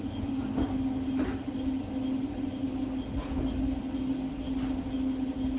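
JR Shikoku 8600 series electric train standing still, giving a steady low hum over a low rumble.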